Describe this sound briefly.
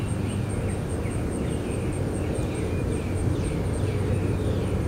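Backyard ambience.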